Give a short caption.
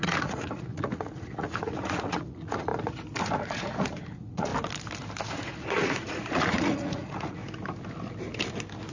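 Cardboard box and paper packing material being handled: irregular rustling and crinkling with light knocks and scrapes.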